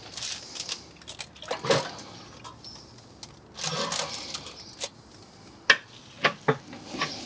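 Scattered clicks and light knocks from handling inside an open Big Green Egg ceramic kamado grill, with a brief rustle about three and a half seconds in, as of the foil wrapping around the pastrami tray.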